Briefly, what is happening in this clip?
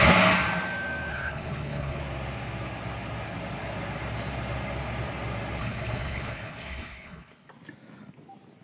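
A 2007 Corvette Z06's 7.0-litre LS7 V8 cranks and catches.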